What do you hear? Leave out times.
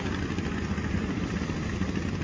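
Steady drone of a small fishing boat's engine running offshore, with surf washing in on the beach.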